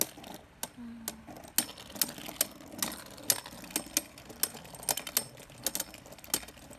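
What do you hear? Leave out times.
Beyblade tops, Mirage Fafnir and Brave Valkyrie, battling in a plastic stadium.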